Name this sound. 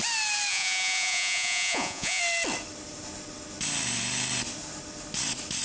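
air drill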